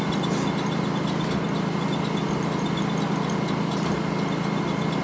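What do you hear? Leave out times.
Circular sawmill running with its large blade spinning free, not cutting, and its flat drive belt turning: a loud, steady mechanical drone with a few short hisses over it.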